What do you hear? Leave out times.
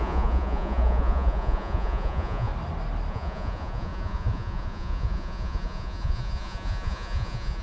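A car on the move, heard from inside: a steady low rumble of engine and tyres with wind noise, and a few brief clicks.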